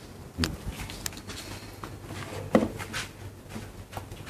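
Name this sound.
door lock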